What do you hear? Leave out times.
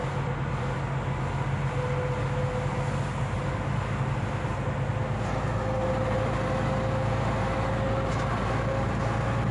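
Lorry driving, heard from inside the cab.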